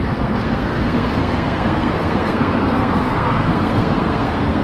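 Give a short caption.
Busy city street: a steady wash of traffic noise with passers-by talking.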